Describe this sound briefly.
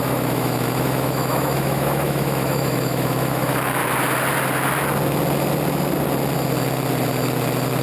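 Three-motor electric FPV tricopter in flight, recorded from on board: a steady, close propeller drone that shifts slightly in pitch.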